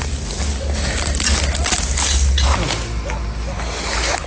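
Green plant stems being torn and pulled up by hand, leaves rustling, with a run of crisp snaps in the first half that thin out toward the end.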